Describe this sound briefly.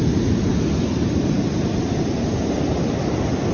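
Ocean surf washing up a sandy beach: a steady low rumble of breaking waves, mixed with wind buffeting the microphone.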